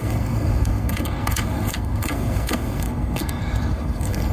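A knife blade clicking and scraping against a small crappie and the wooden board it lies on while the fish is being gutted: a string of short, sharp clicks at irregular intervals.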